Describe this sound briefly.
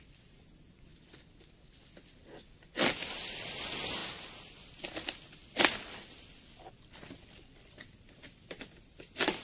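A steady high-pitched insect drone throughout.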